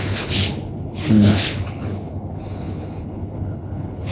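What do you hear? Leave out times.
A person breathing and sniffing close to the phone's microphone: several short breaths.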